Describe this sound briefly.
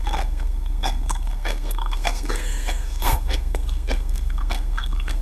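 Sea grapes (umibudo seaweed) chewed close to the microphone.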